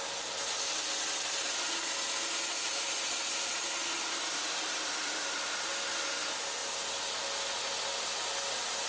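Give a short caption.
Belt grinder running with a pattern-welded bowie knife blade held against the moving abrasive belt to work its edge: a steady grinding hiss over the machine's hum.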